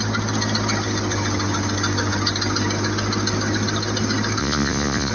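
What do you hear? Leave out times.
Tractor-driven wheat thresher running steadily: the tractor engine's drone under the whirring hum and rattle of the threshing drum. The hum wavers a little in pitch.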